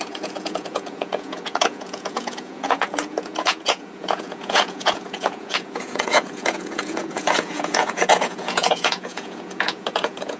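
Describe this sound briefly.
Irregular sharp knocks, clicks and metallic clinks of hand tools being handled and tapped against a wooden toolbox panel and its metal fittings on a workbench.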